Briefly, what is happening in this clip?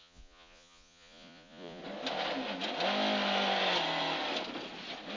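Ford Mk2 Escort rally car's 8-valve Pinto engine, heard inside the cabin.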